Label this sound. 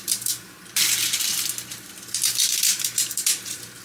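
sink tap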